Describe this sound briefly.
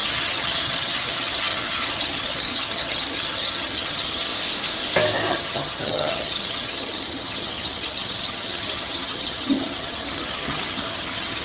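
Sliced onions and a spice paste sizzling in hot oil in a large aluminium pot.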